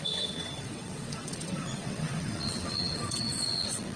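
Metal tool scraping and clicking against a motorcycle's rear drum-brake linkage, with short high squeaks near the start and again about three seconds in, over a steady low hum.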